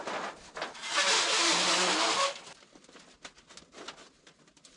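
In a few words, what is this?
snow and wood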